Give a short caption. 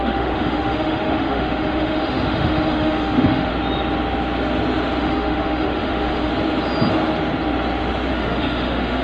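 Komatsu tracked excavator's diesel engine running steadily under working load, with a steady high whine alongside, while it digs and loads soil into a dump truck.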